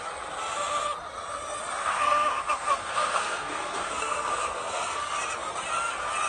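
A large flock of domestic laying hens clucking and calling all together, a steady dense chorus of many overlapping voices.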